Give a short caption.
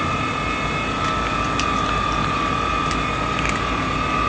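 Several cats crunching dry kibble from a plate, heard as scattered small clicks, over a steady background hum with a thin, high, even whine.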